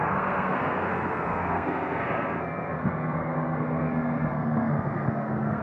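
Road noise of a vehicle that has just passed on a highway, slowly fading as it draws away, with a low steady engine hum underneath.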